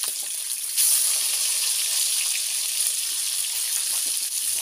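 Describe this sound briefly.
Fish steaks sizzling as they shallow-fry in hot oil in a wok.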